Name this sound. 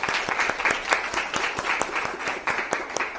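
applause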